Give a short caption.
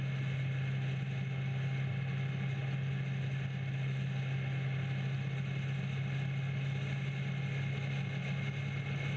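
Motorcycle engine running at a steady cruising speed, a constant low drone, with a steady rush of wind and road noise.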